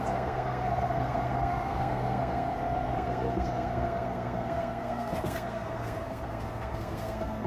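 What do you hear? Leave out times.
JR East E233 series 0 electric train, heard from inside the car: the Mitsubishi IGBT inverter and traction motors hum over the rumble of the running gear.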